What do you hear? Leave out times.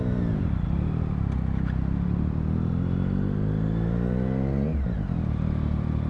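Triumph Street Triple's three-cylinder engine revving and accelerating in traffic, its pitch climbing steadily as it pulls.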